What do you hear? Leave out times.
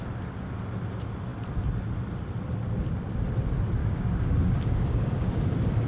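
Road traffic at a street intersection.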